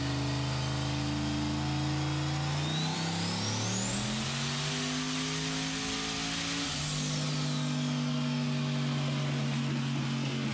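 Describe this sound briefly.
Turbocharged Corvette's junkyard engine running steadily on a chassis dyno.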